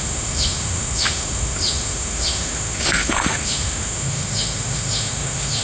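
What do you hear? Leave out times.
Swamp-edge insect chorus: a steady high-pitched drone.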